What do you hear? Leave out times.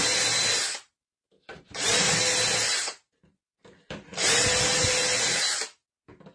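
Cordless DeWalt drill boring shelf-pin holes into OSB through a Kreg shelf pin jig, each hole cut to a set depth by the bit's depth stop.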